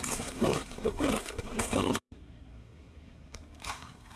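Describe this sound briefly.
Close-miked crunching and chewing of crushed ice in the mouth.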